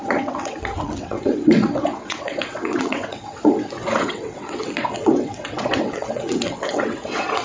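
A long-handled spoon stirring thick chickpea curry in a large metal pot: irregular wet squelching and slapping of the gravy, with light clicks of the spoon against the pot.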